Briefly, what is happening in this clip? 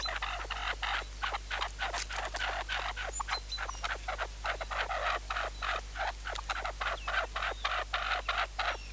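Red-legged partridges calling, a continuous rapid series of short chattering notes.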